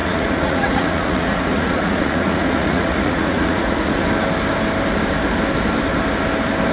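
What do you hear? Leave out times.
An excavator's engine and hydraulics run steadily under load, driving a Kemroc hydraulic drive unit that turns a 13-metre drilling auger. A steady whine sits over the engine noise.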